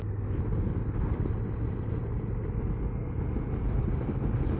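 Honda CRF1000L Africa Twin's parallel-twin engine running at a steady cruising speed, mixed with steady wind and road noise.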